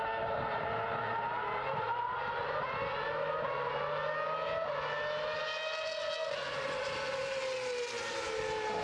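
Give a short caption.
Several racing cars' engines running at high revs on the circuit, their pitches gliding up and down as they pass and change gear.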